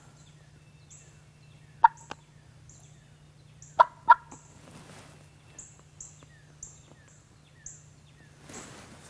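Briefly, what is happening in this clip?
Turkey yelping: a few single notes.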